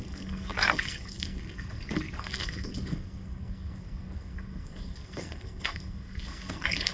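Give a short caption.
Kayak paddle strokes: the blade dipping and splashing in the creek water and dripping, at irregular intervals.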